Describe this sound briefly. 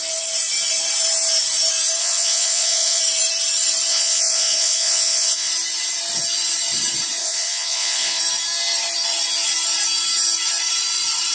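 A trowel handle knocking on a ceramic tile to bed it into the mortar, in quick runs of sharp taps.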